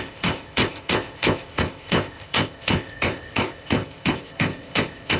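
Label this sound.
hammer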